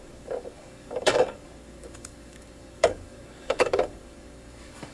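Handling noise: coiled microphone cables and their small metal plugs being moved and set down on a clear plastic tray, with a few short clatters and rustles.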